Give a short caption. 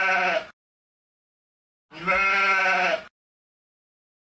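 Sheep bleating.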